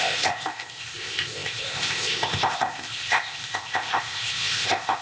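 A plastic measuring spoon stirring and knocking against a glass mixing bowl, giving a run of irregular sharp clicks as honey is mixed into a mustard and butter dressing. A steady sizzling hiss runs underneath.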